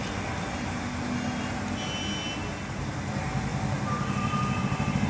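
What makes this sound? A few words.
background noise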